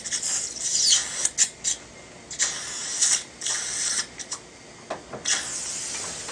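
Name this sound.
dental handpiece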